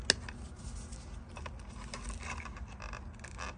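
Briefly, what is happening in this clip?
Light clicks and rattles of wires and insulated spade connectors being handled inside a belt sander's plastic switch box.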